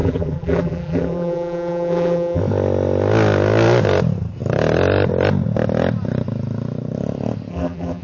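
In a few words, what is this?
motorcycle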